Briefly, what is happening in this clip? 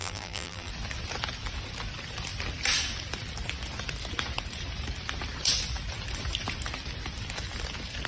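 Wood campfire crackling, with a faint steady hiss and scattered sharp pops.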